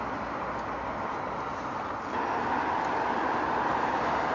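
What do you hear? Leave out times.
Road traffic noise: cars passing on a road, a steady hiss that swells and fades in long waves.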